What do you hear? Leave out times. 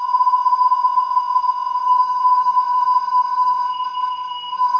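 A steady 1 kHz reference tone that does not change in pitch or level. It is the line-up tone played with colour bars at the head of a broadcast tape, used for setting audio levels.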